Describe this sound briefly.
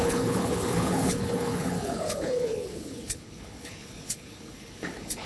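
Jumbo-roll toilet tissue paper machine running with a steady hum of several tones and regular sharp clicks.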